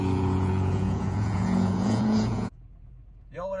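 Duramax turbo-diesel pickup engine revving hard on a drag strip, its pitch slowly climbing, then cut off abruptly about two and a half seconds in.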